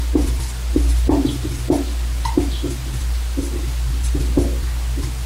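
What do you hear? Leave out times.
Marker pen writing on a white board: faint, irregular short strokes and squeaks as symbols are drawn, over a steady low hum.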